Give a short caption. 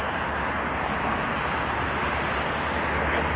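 Steady road traffic noise.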